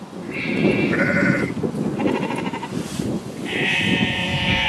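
Sheep bleating, several separate wavering calls, the last one the longest at about a second and a half, over a steady rumble of wind on the microphone.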